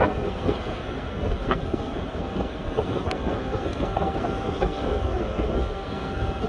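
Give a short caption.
Steady drone of a ship's machinery with several steady tones, under wind on the microphone; a few faint clicks and knocks stand out now and then.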